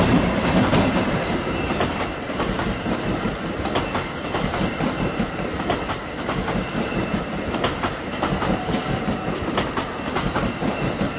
Sainte-Thérèse, QC, Canada - Heading for Montreal
Right beside the track. Recorder: Zoom H2N, dead cat, 4 channel mode. I was standing about 12 feet from the track.